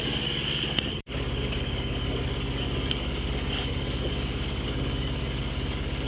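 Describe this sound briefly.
A sailboat's inboard engine running steadily at constant revs while motoring.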